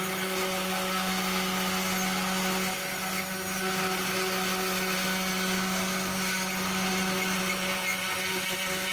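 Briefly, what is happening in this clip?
Desktop CNC router's spindle running steadily as its bit mills grooves into a painted wooden board: a constant motor hum under a dense cutting hiss.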